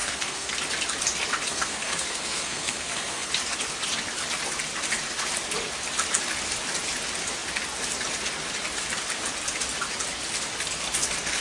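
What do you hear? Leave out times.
Heavy rain falling steadily, with many small drop ticks.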